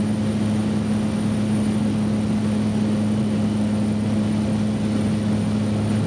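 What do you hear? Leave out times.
Floatplane's propeller engine.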